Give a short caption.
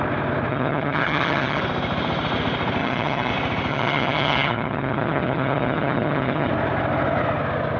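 Homemade circular sawmill ripping mahogany boards.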